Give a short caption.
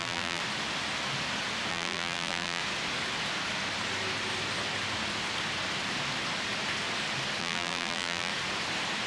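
Heavy rain pouring down, a steady, even hiss.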